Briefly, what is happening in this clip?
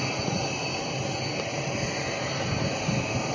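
Distant Cessna Citation 500 business jet taxiing, its twin turbofan engines giving a steady whine and hiss. Irregular low rumbling bumps from wind buffeting the microphone come and go over it.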